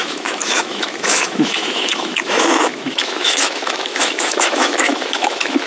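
Close-up eating sounds: wet chewing and lip smacks as a person bites and chews soft meat from a bowl of soup, with two short breathy sounds about one and two and a half seconds in.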